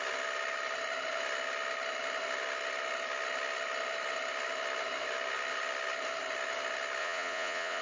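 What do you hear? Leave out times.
Milling machine with an end mill side-cutting steel bolt stock: a steady machining sound with a constant whine, chips spraying off the cutter.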